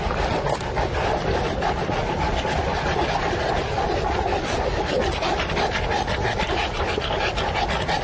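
Saint Bernard dogs panting close by, over a steady rustle. Many short, quick strokes grow denser from about halfway through.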